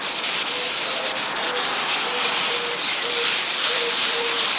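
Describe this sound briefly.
A pad rubbed by hand back and forth over the surface of an olive wood burl and epoxy resin round, buffing in an oil finish: a continuous scrubbing of repeated strokes.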